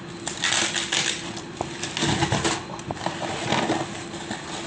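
Irregular rustling and crackling handling sounds in scattered bursts starting about half a second in, over a faint steady hum.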